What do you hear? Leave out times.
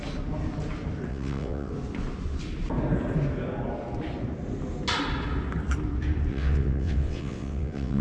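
Large hangar room tone: a low steady hum with faint voices, and scattered knocks and thuds.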